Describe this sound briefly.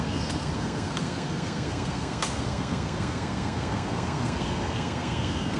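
Birds chirping in short, scattered calls over a steady low background noise.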